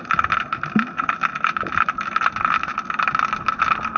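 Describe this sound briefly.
Muffled underwater sound picked up by a GoPro in its waterproof housing: a steady low rush of moving water.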